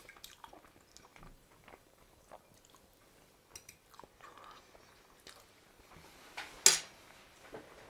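Close chewing and small mouth noises of someone eating mashed potatoes and peas, with light taps of a fork against the plate. One sharp click about six and a half seconds in is the loudest sound.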